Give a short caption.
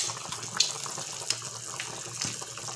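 Chicken soup boiling hard in a large metal kadai: a steady bubbling, broken by many small irregular pops.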